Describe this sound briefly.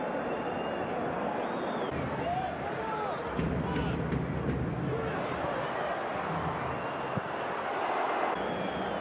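Football stadium crowd noise: many spectators shouting and calling at once, rising and falling with the play.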